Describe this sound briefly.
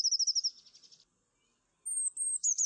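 Eurasian blue tit calling.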